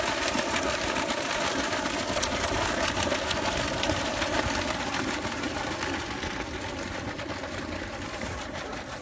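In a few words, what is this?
falling water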